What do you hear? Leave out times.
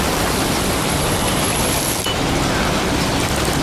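Steady wash of small waves breaking on a lava-rock shore, with wind rushing over the microphone.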